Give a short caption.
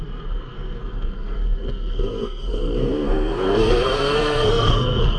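Yamaha YZ250 motocross bike's engine revving hard and easing off again and again as it is ridden around a dirt track, heard from the bike with a steady low wind rumble on the microphone. Short knocks and clatter come through at intervals.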